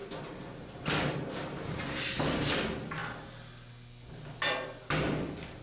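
Clatter of a garden cart's tub and frame being shifted and turned by hand: a handful of sharp knocks with scraping and rattling between them, the longest scrape a little before halfway, and a quick run of knocks near the end.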